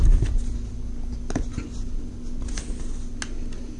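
Small metal diecast car parts and a hand drill being handled: a knock right at the start, then light, scattered clicks.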